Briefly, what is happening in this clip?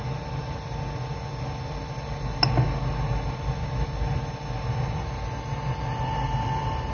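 Low steady hum of a powered-up Ender 3 3D printer's cooling fans.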